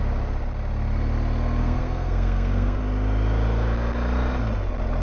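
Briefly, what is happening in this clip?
BMW R1250GS Adventure's boxer-twin engine pulling up a steep climb.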